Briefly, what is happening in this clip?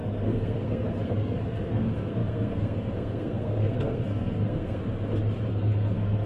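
Running noise inside an E257-series electric limited express train moving at speed: a steady rumble and hum of the car rolling along the track, with a few faint clicks.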